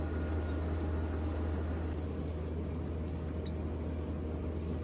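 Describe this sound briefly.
Grimme potato harvester running while lifting, a steady low drone with the continuous clatter of its webs and separators carrying soil and potatoes.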